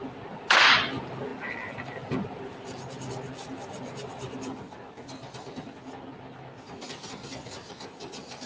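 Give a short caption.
Hand scraping and rubbing inside the engine compartment of an A-12 jet-engine starter cart during restoration cleanup.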